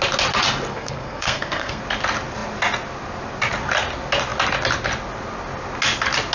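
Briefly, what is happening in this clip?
Typing on a computer keyboard.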